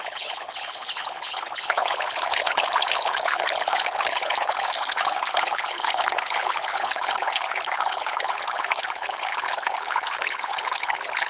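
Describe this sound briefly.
A steady high-pitched insect drone, briefly joined by a fast pulsing chirp.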